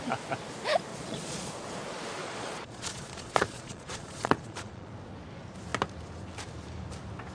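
Slow footsteps of hard-soled shoes on a hard floor: a sharp single step roughly every second. Before them a soft, steady outdoor hiss cuts off about two and a half seconds in.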